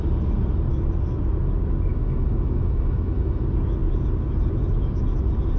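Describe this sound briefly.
Small car (Toyota Aygo) driving at a steady speed.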